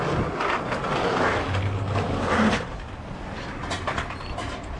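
Skateboard wheels rolling over a concrete sidewalk, a rough rumble with clicks at the pavement joints, dropping off about two and a half seconds in to quieter street noise.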